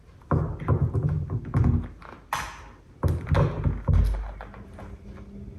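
Blue-and-gold macaw crushing a walnut shell with its beak on a hard tabletop: an irregular run of cracks, crunches and knocks, the loudest sharp knock about three and a half seconds in.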